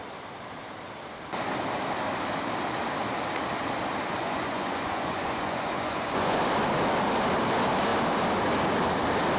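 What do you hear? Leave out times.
Water rushing and splashing into concrete trout-farm raceways.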